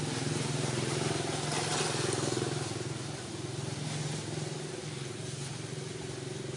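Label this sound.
engine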